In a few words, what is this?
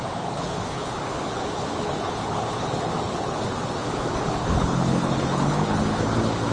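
motor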